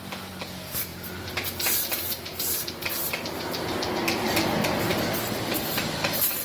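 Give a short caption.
Metal being cut open at the rear end cap of a Yamaha Mio motorcycle muffler: an uneven scraping, hissing noise full of sharp crackles.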